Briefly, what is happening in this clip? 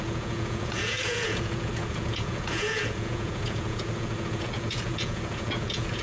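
Portable bandsaw sawmill's gas engine running quietly.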